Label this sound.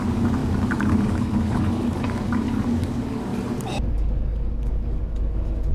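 vehicle interior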